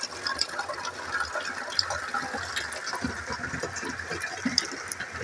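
Rainwater pouring in a steady stream from a roof drainpipe and splashing into a plastic barrel, with many small scattered drips.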